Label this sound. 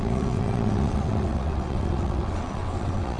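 car interior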